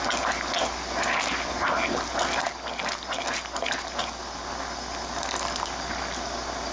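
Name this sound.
spatula stirring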